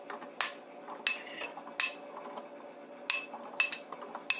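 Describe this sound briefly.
Chickpeas dropped into a plastic food processor bowl, each landing with a sharp clink, about a dozen spread unevenly.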